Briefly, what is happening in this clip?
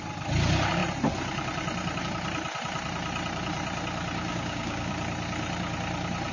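John Deere 5104 tractor's three-cylinder diesel engine running under load while it pulls a rotary tiller through wet mud. The engine note rises and falls several times as the load changes.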